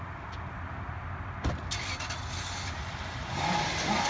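A car door shuts with a single knock, then the sedan's engine runs and grows louder near the end as it revs.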